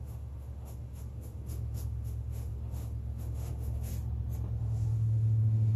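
Small paintbrush stroking paint onto a stretched canvas: a quick run of short, soft scratches, about four a second, that stops about four and a half seconds in. A low hum grows louder near the end.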